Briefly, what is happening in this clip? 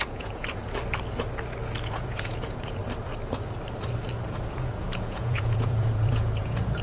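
Close-miked eating sounds: a person chewing and biting raw salmon dipped in a spicy seafood sauce.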